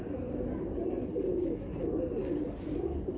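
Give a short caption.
Domestic pigeons cooing without a break, several low calls overlapping, with a few sharp clicks now and then.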